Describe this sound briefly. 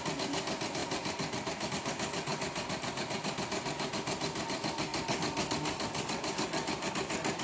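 CNY E960 computerized embroidery machine stitching a test lettering design, its needle running at a fast, even stitch rhythm as the hoop carriage moves the fabric under it.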